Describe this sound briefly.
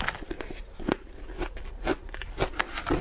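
Crunching of shaved ice thick with sweet potato powder: a metal spoon scraping and digging into the icy mass in a plastic tub, together with bites and chewing of mouthfuls. A rapid, irregular stream of crisp crunches and clicks.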